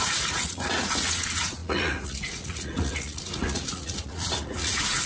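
Hands squeezing and mashing boiled potato stuffing in a steel bowl: faint, soft squelches about once a second.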